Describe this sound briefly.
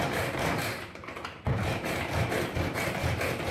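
Hand-operated plastic food chopper mincing onion: rapid, continuous clicking and rattling from its blades and mechanism, in long runs with a few brief pauses.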